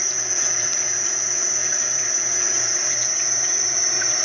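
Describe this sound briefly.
M70 screw oil press running while pressing canola seed.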